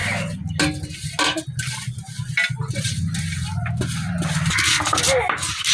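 Steel plate scraped and tapped against a flat stone grinding slab as mustard seeds and garlic are pushed off it, with several sharp clinks of metal on stone over a steady scratching.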